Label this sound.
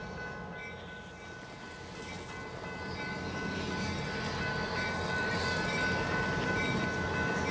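locomotive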